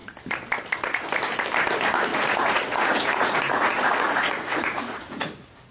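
Audience applauding: a few scattered claps about half a second in build quickly to full applause, which dies away near the end.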